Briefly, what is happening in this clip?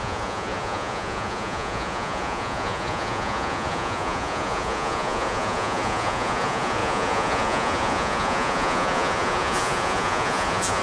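Urban street traffic.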